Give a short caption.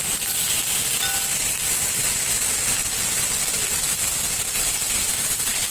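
Lamb chops sizzling on a 6 mm thick iron griddle plate over a wood fire: a steady frying hiss with scattered small pops.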